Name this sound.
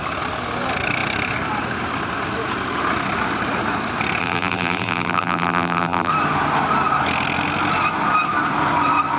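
tractor engine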